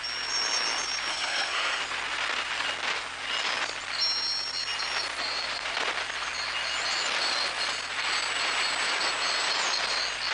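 Shortwave radio reception noise on the 41-metre band: steady hiss broken by frequent sharp static crashes, with thin high whistling tones that come and go. No programme audio comes through.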